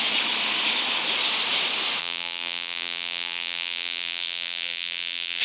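A large flock of roosting birds calling all at once: a dense, steady, high-pitched wash of chirping.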